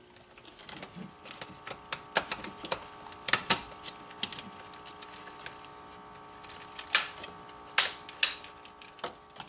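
Irregular sharp plastic clicks and knocks as electrical connectors are pushed together and the plastic shifter trim panel is handled into place in the centre console, the loudest about three and a half and seven and a half seconds in.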